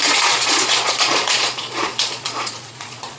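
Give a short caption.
Mouth-close crunching of Mini Takis rolled tortilla chips being chewed.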